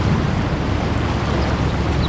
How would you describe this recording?
In the bank, Sound of the waves, Zoom H2n MS +XY